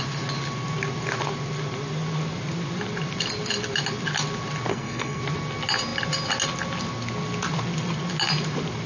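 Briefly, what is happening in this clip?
Puppy eating dry kibble from a bowl: irregular crunches and clicks as the pieces are picked up and chewed.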